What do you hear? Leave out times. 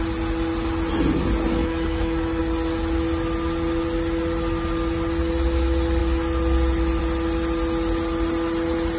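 A steady hum with a low rumble underneath in the cab of a school bus whose engine is switched off and ignition on, during a one-minute air brake leak test.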